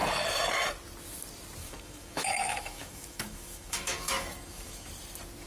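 A large knife cutting through a cake's hardened chocolate couverture glaze, opening with about a second of scraping. The blade knocks and clinks on the plate twice, about two and a half and four seconds in.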